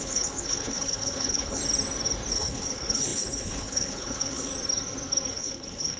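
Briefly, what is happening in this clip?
Steady high-pitched insect trilling with a fast pulse.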